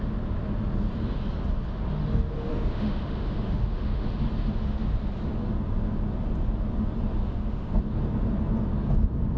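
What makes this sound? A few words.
road noise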